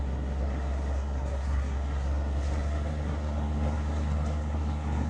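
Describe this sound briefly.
Heavy diesel engine of earthmoving machinery running, a steady low drone.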